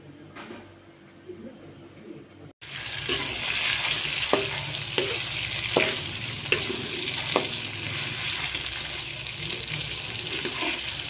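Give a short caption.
Cubes of tempe deep-frying in hot oil in a wok: a steady sizzle with many sharp pops and crackles.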